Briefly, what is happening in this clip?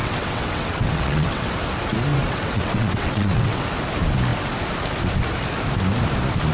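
Steady rain pattering, with a continuous low rumble underneath.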